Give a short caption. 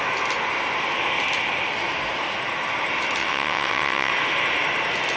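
Airbus A340-300's four CFM56 turbofan engines running at taxi idle as the airliner rolls slowly along the taxiway: a steady jet engine rush that holds even throughout.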